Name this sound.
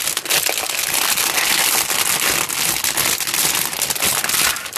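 plastic bag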